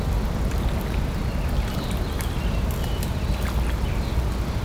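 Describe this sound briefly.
Outdoor ambience: a steady low rumble with faint, scattered bird chirps and a few small clicks.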